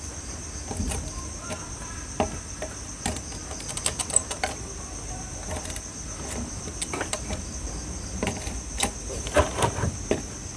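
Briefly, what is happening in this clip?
Crickets chirping steadily and faintly, with scattered light clicks and taps from handling a circuit board during soldering.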